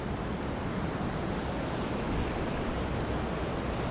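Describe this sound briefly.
Whitewater rapids rushing and churning around the bow of a canoe: a loud, steady roar of water.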